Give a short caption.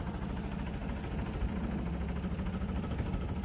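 Engine of a wooden canal tour boat running at an even pitch as the boat moves along, a low hum.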